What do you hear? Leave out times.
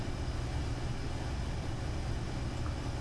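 Steady low rumbling background noise, like a machine or vehicle running, with faint high steady tones over it.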